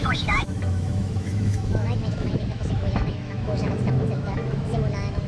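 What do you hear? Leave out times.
Running noise of a moving Conch Tour Train heard from an open passenger car: a steady low engine hum and road rumble.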